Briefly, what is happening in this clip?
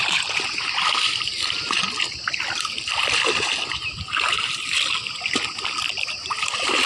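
Legs wading through shallow lake water: irregular splashing and sloshing with each step.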